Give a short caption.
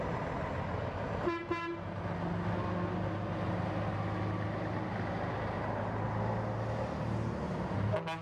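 A line of trucks driving slowly past, honking.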